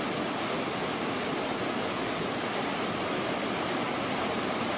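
Steady, even rushing noise of running water, like a waterfall or rapids, with no distinct events in it; it stops suddenly at the end.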